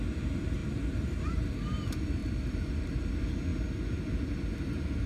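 Steady low rumble of cabin noise inside a Boeing 737-800 on approach to landing: its engines and the air rushing past the fuselage. A brief faint voice rises through it about two seconds in.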